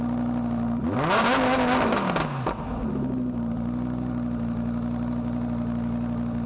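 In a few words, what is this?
car engine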